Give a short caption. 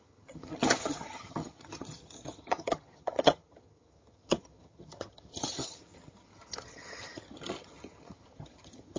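Irregular plastic clicks, knocks and rustling from handling a Parkside electric scarifier during assembly, as its fabric grass collector is fitted and its handle is raised and set.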